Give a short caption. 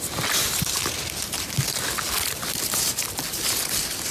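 Close rustling, crinkling and sharp snapping of moss, dead leaves and twigs as a gloved hand picks mushrooms from the forest floor, in a dense run of short clicks and rustles.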